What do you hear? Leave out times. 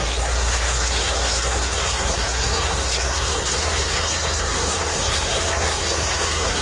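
Aquarium filter running: a steady splash and trickle of water, with a low hum underneath.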